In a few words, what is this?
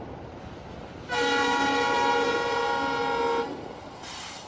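train horn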